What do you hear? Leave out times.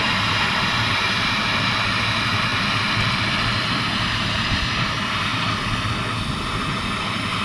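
Butane soldering iron (Solder-Pro 100) burning with a steady hiss as its flame heats a cable lug for soldering.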